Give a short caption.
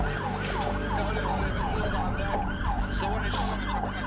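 Ambulance siren wailing in rapid rising-and-falling sweeps, heard from inside the moving ambulance over the steady drone of its engine.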